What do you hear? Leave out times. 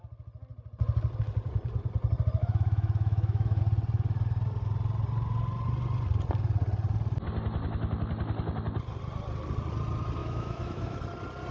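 Yamaha FZ V2 FI motorcycle's single-cylinder engine running on the move, its note rising in several pulls.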